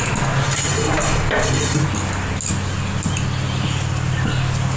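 Steady low hum in a kitchen with a few light clicks and clinks, most of them in the first three seconds.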